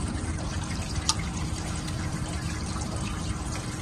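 Water trickling steadily, with a low rumble underneath and one sharp click just over a second in.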